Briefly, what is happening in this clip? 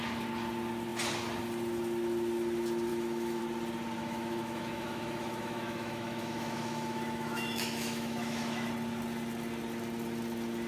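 Hydraulic power unit of an Enerpat 200-ton scrap metal baler running with a steady hum.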